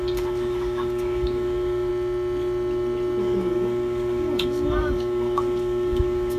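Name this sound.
hum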